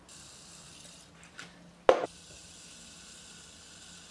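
Fidget spinner whirring on its bearing, a steady high hiss, with a sharp tap about two seconds in after which the whir carries on.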